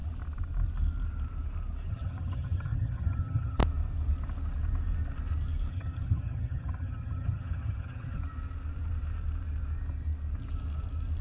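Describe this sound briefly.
A boat's motor running under wind on the microphone, a steady low rumble. Above it, a thin wavering whine, with a few brief hissy swells.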